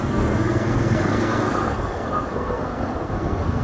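Motorcycle engine running steadily while riding at low speed, with a steady rush of wind and road noise.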